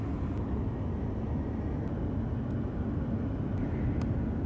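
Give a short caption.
Steady running noise inside the cabin of a Joetsu Shinkansen E7 series train, a dense low rumble, with a few faint clicks.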